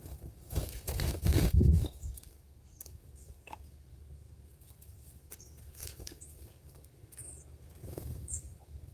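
Small birds at a garden feeder: a loud rustling whoosh about half a second in, then a few faint pecking clicks and two short, high chirps near the end.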